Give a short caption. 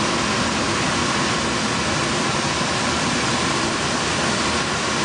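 Steady rush of airflow over a glider in flight, heard from inside the cockpit.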